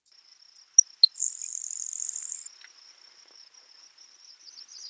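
Field recording of a grasshopper sparrow singing once: two short, sharp introductory notes about half a second in, then a thin, high buzz lasting about a second. In the second half, a Sprague's pipit sings quietly in the background as a run of descending high notes.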